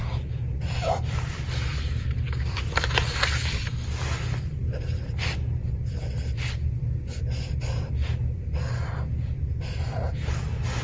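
A felt-tip marker drawing short strokes on paper, faint, over a steady low hum.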